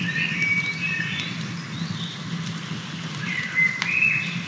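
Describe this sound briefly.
Small birds twittering in two short bouts of chirps over a low steady rumble, with an occasional sharp snap from a small wood campfire.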